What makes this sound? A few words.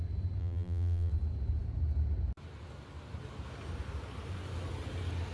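car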